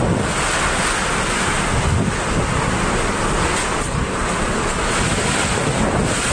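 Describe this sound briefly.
Typhoon wind with driving rain, a dense, steady rush with heavy wind buffeting on the microphone.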